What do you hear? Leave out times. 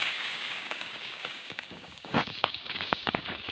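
Dry leaves, twigs and brush rustling and crackling as a hand pushes through undergrowth to pick up a shot bird.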